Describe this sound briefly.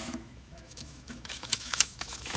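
A sheet of origami paper being folded and creased by hand: rustling and crinkling in several bursts, with sharp crisp snaps as the creases are pressed down.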